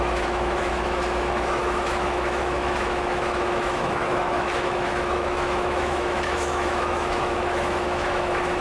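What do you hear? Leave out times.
Sneakers landing on a wooden floor during jumping jacks: a long rhythmic run of light ticks and taps, over a steady hum.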